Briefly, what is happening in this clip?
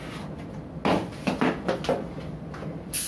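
A small cardboard box being slit open with a utility knife and unpacked by hand: cardboard and tape scraping and rustling, with scattered clicks and knocks on the tabletop and a few short hissy scrapes.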